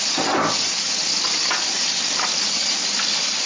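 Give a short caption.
Tomato slices sizzling and hissing steadily on a Severin electric grill's wire rack.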